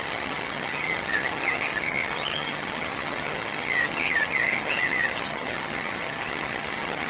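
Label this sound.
bird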